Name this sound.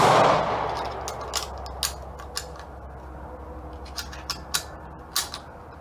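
rifle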